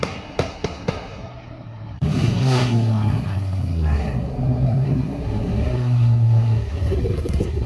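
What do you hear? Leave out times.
Cars driving past one after another on a road, engines revving, their pitch sweeping down as each one passes.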